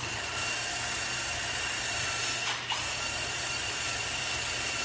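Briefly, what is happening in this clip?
Power drill running steadily as it scrubs an engine cylinder head.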